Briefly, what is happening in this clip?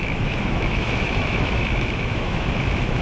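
Steady rush of airflow buffeting the microphone of a camera riding on a radio-controlled glider in flight, with a faint high whine held throughout.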